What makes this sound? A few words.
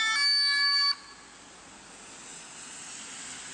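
fire engine siren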